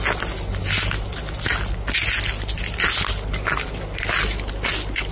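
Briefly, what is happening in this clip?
Footsteps crunching and crackling on a forest trail strewn with dry leaves and twigs, at a steady walking pace, over a low rumble of camera handling.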